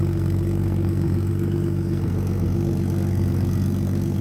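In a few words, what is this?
car engine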